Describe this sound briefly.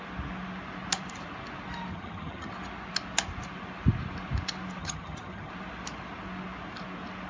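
Scissors snipping through the wall of a disposable cup in short, irregular cuts, each a sharp click, over a steady low hum.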